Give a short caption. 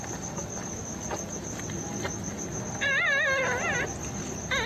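Newborn Pomeranian puppies squeaking: short, high cries that drop quickly in pitch, scattered through.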